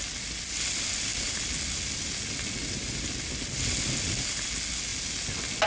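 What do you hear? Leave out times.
Thick porterhouse steak and its dripping fat sizzling on the V-channel grates of a wood-fired Argentine-style grill.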